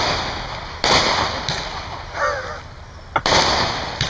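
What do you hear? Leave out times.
Consumer fireworks going off.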